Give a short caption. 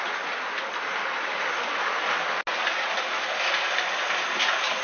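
OO gauge model train of tank wagons and a brake van rolling along the track, a steady clattering of small wheels on rails.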